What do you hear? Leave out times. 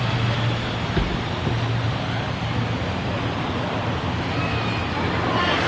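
Twin-engine turboprop airliner's engines and propellers running as the aircraft rolls away along the runway: a steady low hum under an even rushing noise.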